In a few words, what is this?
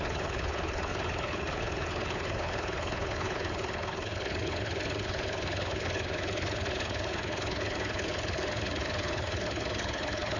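diesel engine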